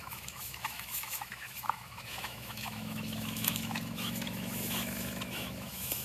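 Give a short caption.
A pig eating feed off the ground, chewing and crunching in scattered short clicks.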